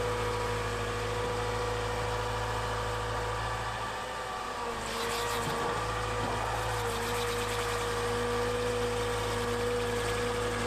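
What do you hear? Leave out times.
The Volvo EWR150E wheel excavator's diesel engine runs steadily under load while it drives the rotating snow-sweeper brush. A slightly wavering whine sits over the engine.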